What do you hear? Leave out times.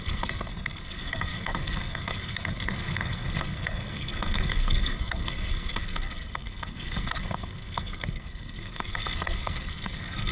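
Mountain bike rattling and clattering as it rides downhill over a rough gravel and rock trail, tyres crunching under a steady rumble.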